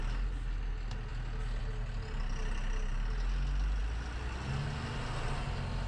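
Tata tipper truck's diesel engine running as the truck reverses, heard from inside the cab; the engine note rises about four and a half seconds in.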